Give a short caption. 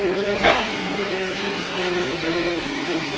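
Propane forklift running with its hydraulics working as the mast tilts back: a steady whine that drifts slowly lower.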